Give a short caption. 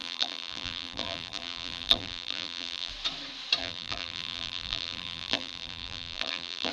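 Chicken pieces frying with chopped onions in hot oil in a metal karahi.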